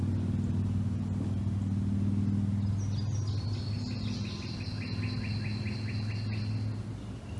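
A steady, low engine drone from a distant motor vehicle, easing off near the end. About two and a half seconds in, a songbird sings a fast, high trill of rapidly repeated notes for about three and a half seconds.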